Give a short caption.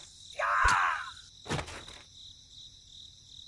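Steady high cricket chirring as a background bed, with about ten short knocks spread through it, like plums dropping onto sand.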